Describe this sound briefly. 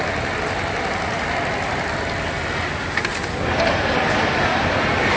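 Industrial computer-controlled pattern sewing machine stitching a decorative pattern into denim at a fast, steady run.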